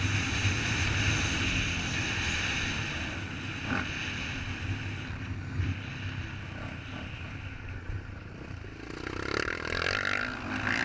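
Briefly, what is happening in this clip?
Dirt bike engine ridden hard, revving up and easing off over and over as the throttle opens and closes, heard from a camera mounted on the bike with a steady rushing hiss.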